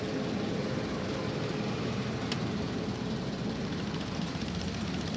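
A boat engine running steadily at an even pitch.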